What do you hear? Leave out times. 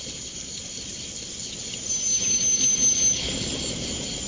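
Insects trilling in chorus: a pulsing trill fades in and out over a steady high-pitched hiss.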